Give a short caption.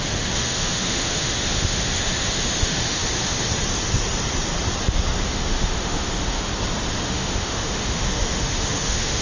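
Waterfall rushing.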